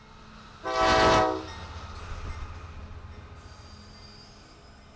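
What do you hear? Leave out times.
A freight locomotive's air horn sounds two chord blasts.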